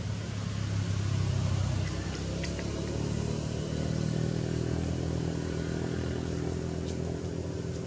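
A motor vehicle's engine running steadily, a low drone that shifts slightly in pitch about four seconds in.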